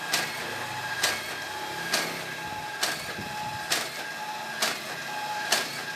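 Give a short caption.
The paper-feed drive of an Epson Stylus Photo 1390 printer converted into an invoice perforating machine, running under a speed controller with a steady motor whine.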